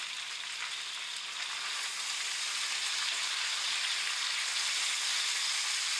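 Bacon and potatoes sizzling in a hot cast-iron frying pan while being turned with a slotted spatula. The sizzle grows louder about two seconds in.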